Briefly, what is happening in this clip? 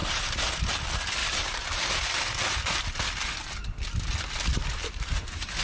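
Wood cooking fire crackling and popping in a dense run of sharp snaps, over a low rumble.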